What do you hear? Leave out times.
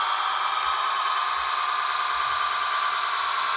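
A 1/16-scale Wedico DAF 8x8 radio-controlled truck driving.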